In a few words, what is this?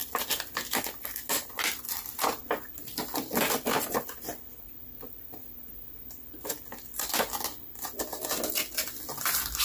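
plastic sheet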